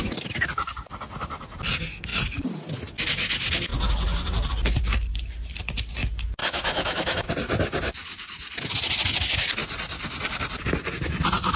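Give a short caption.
Pencils scratching and rubbing on paper in shading strokes, with a fingertip rubbing over charcoal to blend it. The strokes stop abruptly now and then before starting again.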